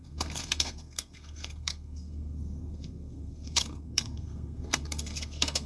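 Scattered light clicks and crinkles of sublimation paper and tape being handled and peeled off a freshly pressed round compact-mirror insert.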